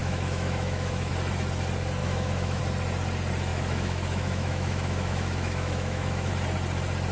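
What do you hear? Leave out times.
Tractor engine running steadily while pulling a plough through the soil, heard from on the tractor.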